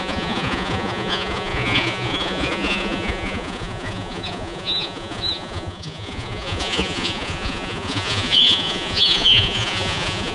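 Outdoor ambience with birds chirping: scattered short, high chirps over a steady low background, with a few louder chirps about eight and a half to nine and a half seconds in.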